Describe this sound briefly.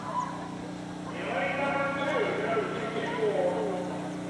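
Indistinct voices of people talking close by, in a few short stretches, over a steady low hum.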